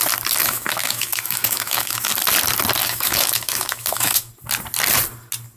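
A plastic soft-bait bag crinkling and crackling as it is handled and opened: a dense run of irregular rustles that stops abruptly near the end.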